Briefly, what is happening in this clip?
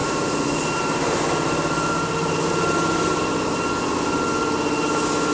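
Automatic rotary aerosol can filling machine and its conveyor running: a steady mechanical hum with a constant high whine, and short louder hisses a few times.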